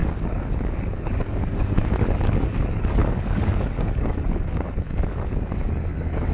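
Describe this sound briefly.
1998 Honda CBR900RR Fireblade's inline-four engine heard from on board.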